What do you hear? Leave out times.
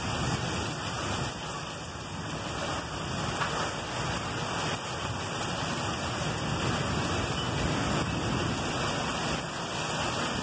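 Heavy thunderstorm downpour: a steady rush of rain, with runoff water pouring off the roof edge, and some wind.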